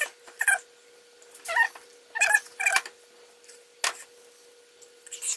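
A series of short, high-pitched animal cries, about half a dozen spaced half a second to a second apart. There is a sharp click about three and a half seconds in, and a faint steady hum underneath.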